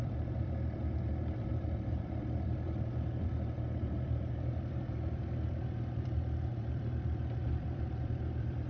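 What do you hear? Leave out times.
Steady low rumble of a car driving, heard from inside the cabin, with no breaks or changes.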